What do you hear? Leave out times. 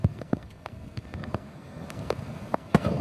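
Fireworks display.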